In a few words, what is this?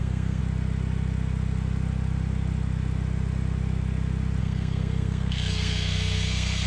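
engine, angle grinder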